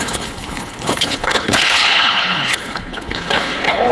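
A carbon fiber frame longboard in a trick attempt on concrete: a cluster of sharp clattering knocks about one and a half seconds in, then a brief rush of the wheels rolling, and another single knock near the end.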